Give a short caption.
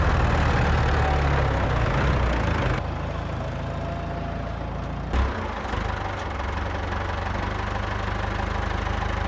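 Battery-powered homemade model tractor loader running on its 12-volt 775 DC motor, a steady mechanical drone with a low rumble as the loader works sand.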